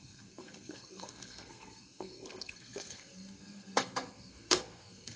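A spoon stirring broth in an aluminium pressure-cooker pot: liquid swishing, with the spoon clinking against the pot, several sharp clinks about three and a half to four and a half seconds in.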